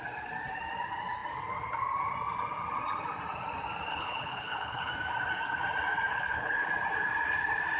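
Electric traction whine of an MRT-3 CKD Tatra four-car light rail train accelerating away. The whine climbs steadily in pitch over a low rumble and grows louder toward the end.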